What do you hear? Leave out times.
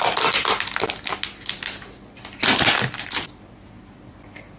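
Foil Pokémon booster pack wrapper being torn open and crinkled.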